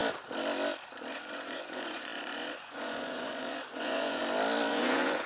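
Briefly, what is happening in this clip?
Enduro motorcycle engine from the bike itself, revving up and falling back again and again as the throttle is opened and closed.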